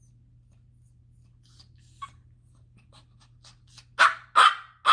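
Small Morkie (Maltese–Yorkshire terrier) puppy giving three sharp little barks about half a second apart near the end, after a few faint short sounds build up. These are demand barks from a dog waiting to be given food.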